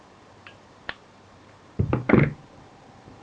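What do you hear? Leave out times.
Handling knocks on a wooden desk as pliers are put down and a laser pointer's metal tube is handled.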